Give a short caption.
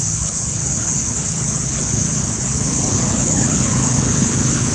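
Steady outdoor background noise: a continuous high-pitched hiss over a low, shifting rumble, with no distinct event standing out.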